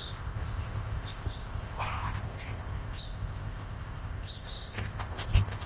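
Outdoor ambience: a few short, high bird chirps, a brief rustle about two seconds in, and a cluster of light clicks near the end, over a low steady rumble.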